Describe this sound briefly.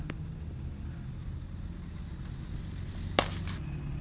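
A few sharp knocks of a cricket ball during net practice.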